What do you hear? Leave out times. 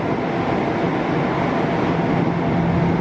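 Bombardier M7 electric trains in the station: a loud, steady rumble and hum of train equipment and wheels.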